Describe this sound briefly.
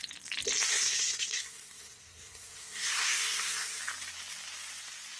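Leaf-wrapped stuffed pomfret sizzling on a hot oiled iron pan, the hiss swelling and fading in several stretches, with a few sharp knocks from the clay lid being handled.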